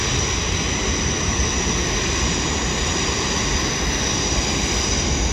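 Steady railway station background noise: a low rumble with an even hiss and faint high hum from trains standing and running at the platforms, with no distinct events.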